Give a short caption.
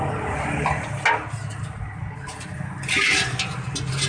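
Cartridge-type oil filter housing being unscrewed by hand from under the engine while hot oil drains out, with metal rubbing and clinking over a steady low hum.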